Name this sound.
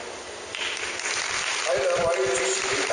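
applause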